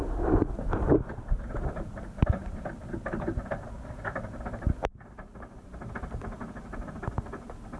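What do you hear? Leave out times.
LG 18 kg top-load washing machine.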